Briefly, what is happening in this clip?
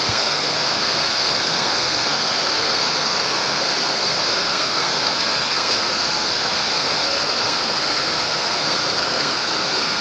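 Steady rain falling on a pond's open water, a dense, even patter of drops on the surface.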